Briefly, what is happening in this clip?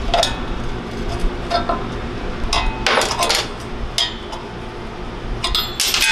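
Hand tools and loose bolts clinking and clanking on a steel mini bike frame and metal work table during disassembly: irregular sharp metallic knocks over a steady low hum.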